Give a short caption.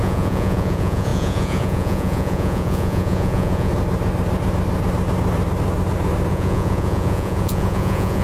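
Boat engine running with a steady low drone.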